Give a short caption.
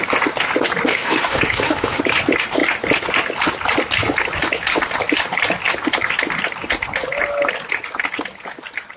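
Audience applauding.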